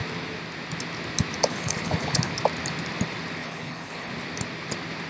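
Computer keyboard keys being typed, irregular clicks that come thickest from about a half to three seconds in, with a few more near the end, over a steady hiss.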